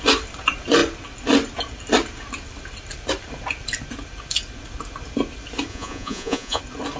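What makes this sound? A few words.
chewing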